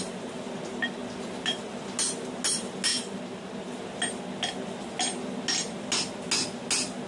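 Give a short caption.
Hand hammer striking a steel drift through the hot eye of a forged hammer head on the anvil, drifting the handle hole to size.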